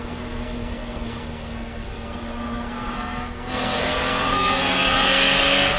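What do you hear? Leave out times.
BMW E30 race car's inline-six running hard under racing load.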